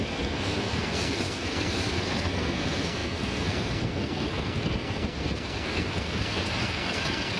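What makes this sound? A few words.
train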